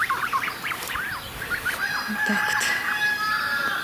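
A flock of white domestic geese calling: many short, quick peeping calls, joined by one longer held call in the second half.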